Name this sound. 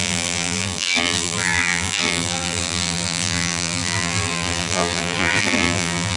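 frying pan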